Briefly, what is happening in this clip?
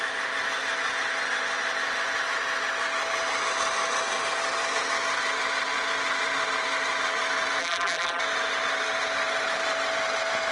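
The robot's hacked XU1 drill motor running at a steady speed with an even whine.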